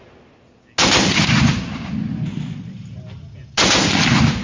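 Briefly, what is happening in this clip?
Browning M2 .50 BMG heavy machine gun firing three short bursts.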